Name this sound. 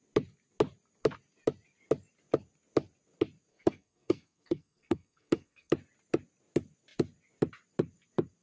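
mallet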